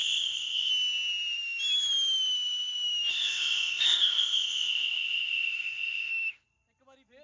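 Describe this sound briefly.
A whistling firework going off on the ground: a run of shrill whistles, about eight of them, each starting with a sharp burst and sliding slowly down in pitch, overlapping one another.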